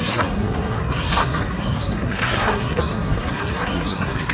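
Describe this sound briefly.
Small waves lapping and fizzing at the edge of a calm sea on a sandy beach, with irregular little splashes over a steady low rumble.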